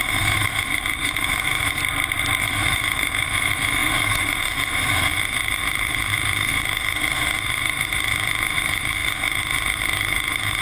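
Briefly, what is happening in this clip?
Timberjack 201 skidder's engine idling steadily, heard close up from a camera mounted on the machine.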